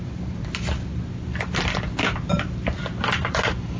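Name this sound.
plastic bag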